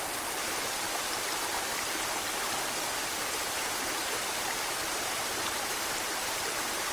pohorje waterfall from above - pohorje waterfall from the bridge
babbling waters of a stream feeding into the waterfall, recorded from the middle of a small wooden foodbridge